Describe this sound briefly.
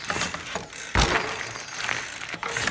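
Mountain bike tyres rolling and crunching over a dirt and gravel driveway, broken by several sharp thuds as the wheels land from bunny hops.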